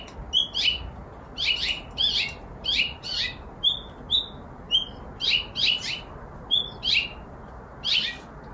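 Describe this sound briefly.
Small songbirds chirping.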